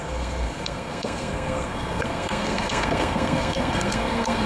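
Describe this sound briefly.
Metal tools clinking and rattling against car battery terminal clamps as a spanner is worked on the terminal nuts: irregular sharp clicks, busier in a few stretches.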